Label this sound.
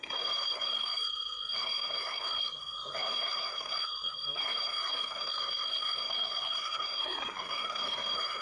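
alarm clock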